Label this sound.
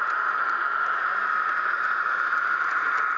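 model train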